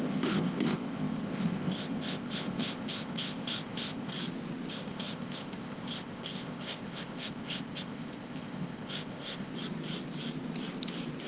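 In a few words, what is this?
nail file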